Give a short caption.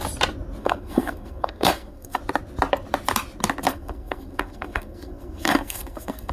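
Thin clear plastic takeaway container being handled and its snap-on lid prised off: a run of irregular sharp plastic clicks and crackles, with a few louder snaps.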